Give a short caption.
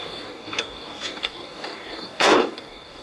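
A car scene on an old film soundtrack.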